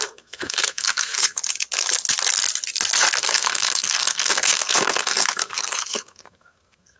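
Wrapping of sports trading card packs being torn open and crinkled: a dense crackle for about six seconds that stops abruptly.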